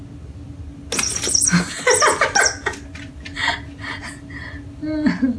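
A person laughing in a quick run of bursts for about a second and a half, then a few softer giggles and a short vocal sound falling in pitch near the end.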